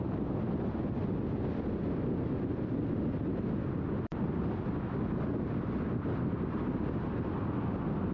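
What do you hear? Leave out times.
Steady road noise of a car cruising at freeway speed: tyre rumble and wind rush, swelling slightly a couple of times.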